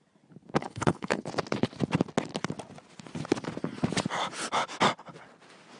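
A person making loud, rapid, rough panting and gasping noises right at the microphone, starting about half a second in: a mock fit.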